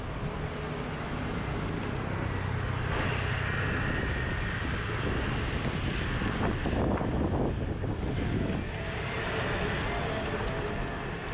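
Wind rushing over the microphone of a moving bicycle rider, over steady street traffic noise with motor vehicles passing, swelling louder about six and a half seconds in.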